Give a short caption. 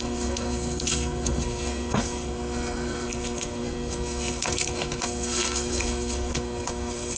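Scattered light clicks and taps of metal carburetor parts and tools being handled as a Rochester Quadrajet carburetor is taken apart by hand.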